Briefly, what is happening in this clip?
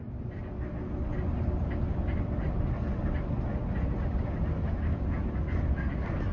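Bus engine running, heard from inside the passenger cabin as a steady low rumble with road and cabin noise.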